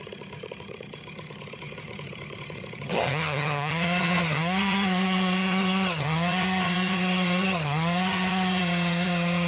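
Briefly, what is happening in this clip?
Stihl MS 382 two-stroke chainsaw ripping lengthwise along a red meranti log.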